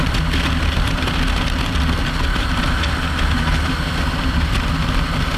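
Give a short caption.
Kawasaki Vulcan 900 LT's V-twin engine droning at a steady highway cruise, mixed with heavy wind noise on the bike-mounted microphone.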